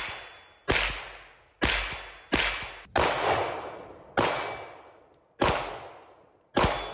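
Eight single gunshots, roughly one a second, each trailing off over about a second. They come from test-firing an HK MP5 .22LR rifle and then a PSA Dagger 9mm pistol to check that both are working.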